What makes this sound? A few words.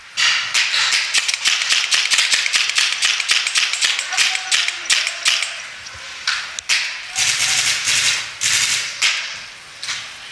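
paintball marker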